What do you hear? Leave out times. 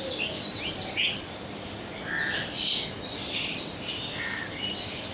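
A busy chorus of many small birds chirping and twittering, short calls overlapping one another, over a steady background hiss.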